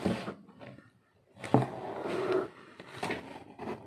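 Soft handling noises at a table: a few light taps and clicks with faint rustling of plastic-wrapped packaging.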